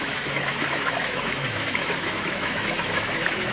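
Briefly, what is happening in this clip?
Shallow stream splashing steadily over boulders in a small cascade into a rocky pool.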